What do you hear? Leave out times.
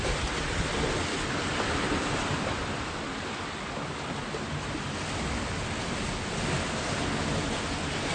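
Sea surf washing over the rocks, with wind buffeting the microphone.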